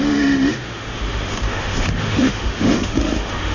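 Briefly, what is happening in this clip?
Dirt bike engine running and revving as the bike rides along, its pitch rising and falling with the throttle.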